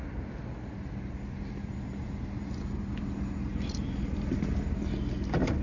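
Car engine idling steadily, growing a little louder as it is approached, with a few sharp clicks near the end as the car door is opened.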